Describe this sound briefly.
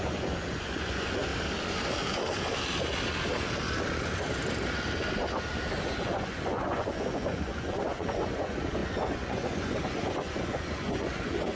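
Night-time street traffic heard from a moving motorbike: the engines of motorbikes and cars and the hum of tyres on the road.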